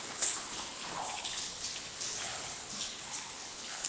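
A single sharp click about half a second in, then faint scattered ticks and small knocks over a low hiss.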